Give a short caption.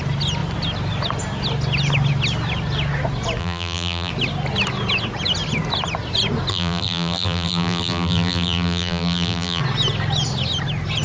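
A group of ducklings peeping without a break, many short, high, downward-falling peeps overlapping one another.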